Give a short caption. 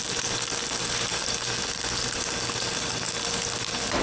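Egg mixture sizzling in an oiled flat griddle pan.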